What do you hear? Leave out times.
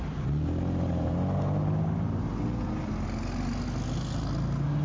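Several modified cars driving past one after another, their engines revving as they accelerate away.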